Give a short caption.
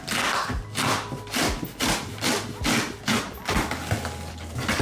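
A large cardboard shipping box being opened by hand.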